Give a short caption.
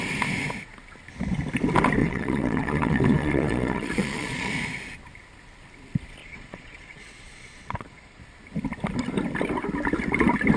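Scuba diver's exhaled bubbles rushing and gurgling past the camera underwater, in several long exhalations with quieter stretches between them.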